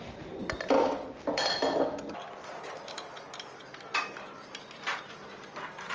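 A 13 mm wrench working the bolt on a motorcycle's rear drum-brake rod: scattered metallic clinks and scrapes of steel tool on bolt and brake linkage, with a few sharper single clinks in the second half.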